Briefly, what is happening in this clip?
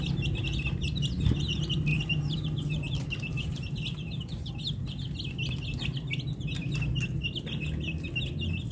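A flock of young chicks peeping continuously, many quick high-pitched cheeps overlapping.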